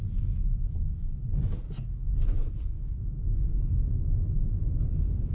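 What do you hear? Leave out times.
A Citroën C4's 1.2 PureTech three-cylinder turbo petrol engine and its road noise, heard from inside the cabin while driving: a steady low rumble, with a few short clicks or knocks.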